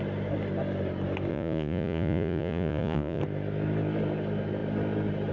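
Small motorcycle engine running at a steady speed while riding, with one brief knock about two and a half seconds in.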